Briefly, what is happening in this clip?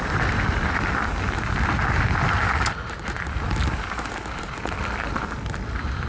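Canyon Strive CFR mountain bike riding down a rocky trail: tyres crunching over gravel and stones, with rattling from the bike and rumble on the camera microphone, a steady rush full of small clicks and knocks.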